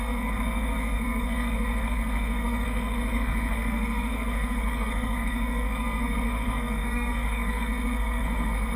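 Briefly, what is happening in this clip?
250-class race motorcycles idling steadily in a group, an even engine drone with a heavy, constant low rumble and no revving.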